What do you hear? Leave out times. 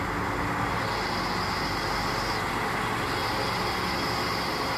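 TER regional train moving slowly along the platform.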